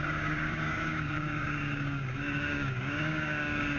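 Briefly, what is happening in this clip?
Twin-cylinder race motorcycle's engine heard from an onboard camera at racing speed, the revs climbing and dropping sharply several times with the gear changes and falling away on braking, over steady wind rush.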